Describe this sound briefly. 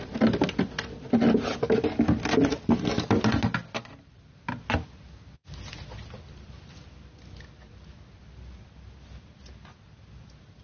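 Hands working at a car's plastic wheel-well liner and rear suspension: a few sharp clicks and knocks.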